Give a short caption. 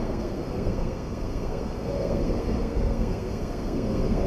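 Steady low rumbling background noise.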